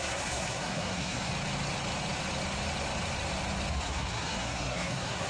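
2011 Nissan Rogue's 2.5-litre four-cylinder engine idling steadily with the hood open, with no misfire felt.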